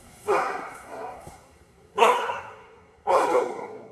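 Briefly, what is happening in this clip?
A dog barking repeatedly.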